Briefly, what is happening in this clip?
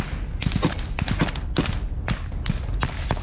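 Heavy small-arms fire at close range.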